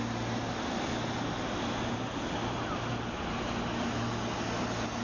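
Electric commuter train running slowly through a station, with a steady low hum over constant rushing noise.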